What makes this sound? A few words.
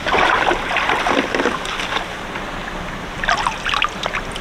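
water splashing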